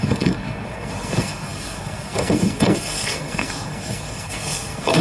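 Light plastic knocks and clicks from a Jeep Compass taillight assembly being handled and pressed into place on the body, with one sharp, loud click near the end.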